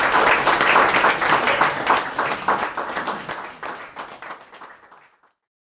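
Audience applauding, the clapping fading out to silence about five seconds in.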